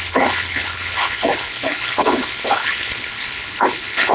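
A spatula stirring and scraping prawns around a non-stick frying pan in a quick, irregular run of short scrapes, over a faint steady sizzle of the prawns frying.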